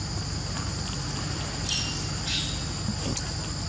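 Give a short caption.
Insects chirring steadily in a high, even drone.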